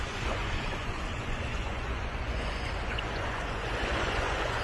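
Calm sea water washing and lapping over a shallow, stony shore: a steady rush of water with faint ticks.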